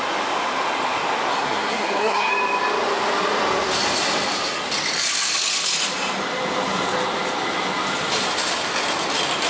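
A street tram on Istanbul's T1 line passes close by: the steady rolling noise of steel wheels on rail, with brief high squealing tones about two seconds in.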